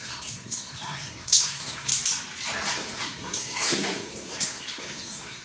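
Water splashing and a sponge scrubbing in a ceramic hand basin: irregular swishes and splashes, the loudest about one and a half seconds in.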